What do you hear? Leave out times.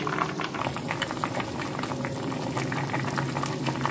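Soft tofu stew (sundubu-jjigae) boiling in a stainless steel pot: a steady bubbling with many small pops.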